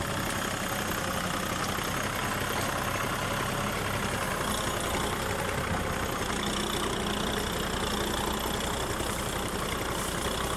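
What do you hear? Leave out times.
Farm tractor's diesel engine running steadily as the tractor works through a muddy, flooded rice paddy on iron cage wheels.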